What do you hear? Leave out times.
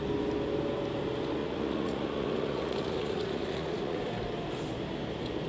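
Car driving, heard from inside the cabin: a steady rumble of engine and tyres, with the engine note drifting gently up and down.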